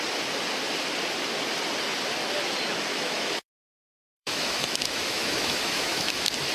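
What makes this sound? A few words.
river rapids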